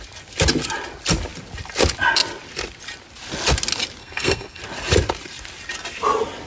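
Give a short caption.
Steel shovel digging into soft earth and root-bound soil: irregular scrapes, chops and thuds as the blade is driven in and soil is lifted.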